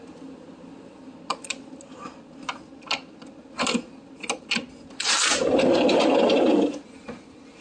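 Sliding glass patio door being unlatched and opened: a series of sharp clicks from the latch and handle, then about five seconds in a sudden rush as the door breaks free and slides along its track for about a second and a half.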